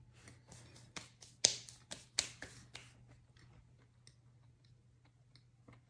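A fork clicking and scraping on a ceramic plate, gathering cake crumbs: a run of quick sharp clicks in the first three seconds, two of them much louder, then only a few faint ticks.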